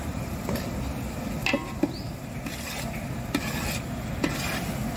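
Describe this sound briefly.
Onion and ginger-garlic paste sizzling steadily in hot oil in a large aluminium cooking pot, stirred with a long metal spatula that now and then knocks and scrapes against the pot.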